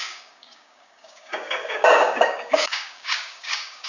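Kitchen utensils and dishes clinking and scraping during food prep. A short hiss comes at the start, a cluttered burst of clatter follows after about a second and a half, and near the end there is a run of short scratchy strokes, about two or three a second.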